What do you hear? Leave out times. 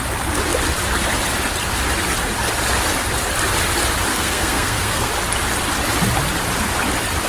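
Fast-flowing river water, a steady, even rush with no breaks.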